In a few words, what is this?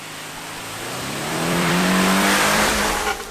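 car engine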